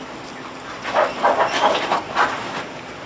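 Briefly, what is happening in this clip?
A hedgehog snorting close to the microphone.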